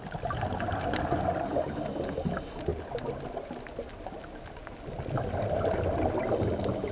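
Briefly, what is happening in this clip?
Scuba diver's exhaled breath bubbling out of the regulator underwater.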